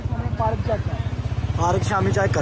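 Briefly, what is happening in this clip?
A small motorcycle engine running with a steady, fast low pulse.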